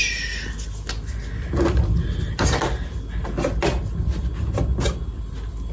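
Handling noise while a plant label is fetched: a few light clicks and knocks, spaced about a second apart, over a low steady rumble.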